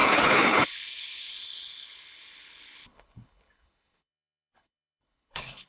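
Small handheld gas torch flame rushing loudly as it heats a stuck fitting, dropping after about a second to a quieter hiss that fades out over the next two seconds. A single sharp metal knock near the end.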